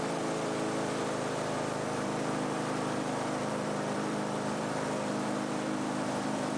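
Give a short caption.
Airboat's engine and big air propeller running steadily at speed, with a heavy rush of wind and air noise.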